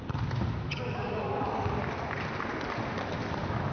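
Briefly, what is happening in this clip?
Volleyball rally in a large indoor hall: the ball is struck again and again with sharp smacks.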